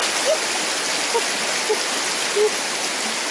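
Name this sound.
river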